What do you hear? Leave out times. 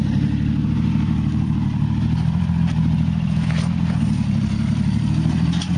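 Rock-crawler truck's engine running under load as it climbs over boulders, its revs rising and falling.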